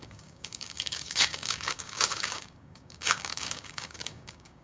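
Wrapper of a baseball trading-card pack being torn open and crinkled by hand: a run of crackling tears from about half a second in to nearly three seconds, another short crinkle a little after three seconds, then a few small rustles.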